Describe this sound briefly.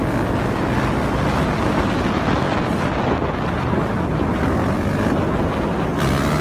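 Dirt bike engine running under throttle while the bike is held up on its back wheel, its note rising and falling as the rider works the throttle, mixed with wind noise on the microphone.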